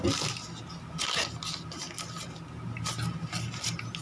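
Scattered light clicks and rustles of hands handling a phone box's paper leaflets and accessories, the loudest about a second in.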